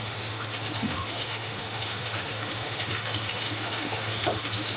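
Thick masala gravy bubbling faintly in a frying pan over a high gas flame, with small pops and spatters. The oil has risen to the surface, the sign that the masala is fully cooked.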